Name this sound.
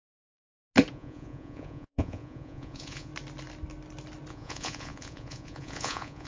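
card pack wrapper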